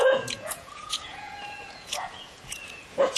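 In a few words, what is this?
dog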